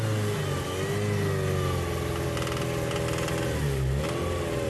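Mercury 110 two-stroke outboard motor running under way, its pitch wavering up and dipping about three and a half seconds in as it begins to bog down: a fuel-mixture problem that the owner traces to the choke working its way closed.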